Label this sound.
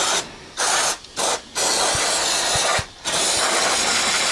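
spray can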